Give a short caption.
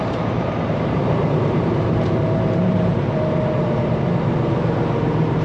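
Scania P410 truck driving, its engine and road noise running steadily.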